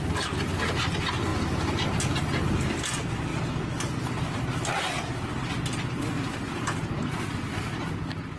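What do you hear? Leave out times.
A heavy diesel engine running steadily, overlaid by repeated scrapes and crunches of shovels spreading asphalt mix around a manhole frame.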